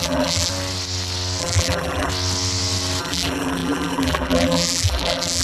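Backpack brush cutter with a flexible drive shaft running at high speed, its trimmer line cutting through grass and dry banana leaves. Near the end the throttle is eased off and opened again a few times, so the engine's pitch dips and rises.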